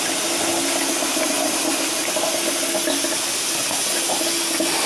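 Water running steadily and faintly from a clear plastic fridge ice-maker supply line into a stainless steel kitchen sink as the new line is flushed of manufacturing dust and debris.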